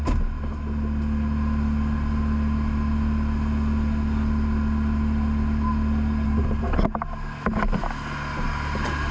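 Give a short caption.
Fire pumper truck's engine running steadily.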